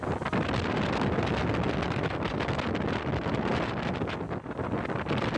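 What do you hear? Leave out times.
Strong wind buffeting the microphone on a boat at sea, over the running boat engine and waves, loud and uneven with brief dips.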